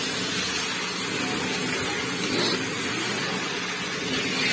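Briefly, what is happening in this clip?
Chicken curry sizzling in a large steel kadhai over a gas burner: a steady hiss, with a couple of brief scrapes of the spatula on the pan.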